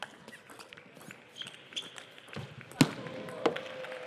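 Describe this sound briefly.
Table tennis rallies: the celluloid-type ball clicks sharply off the paddles and the table, with a background murmur of voices in the hall.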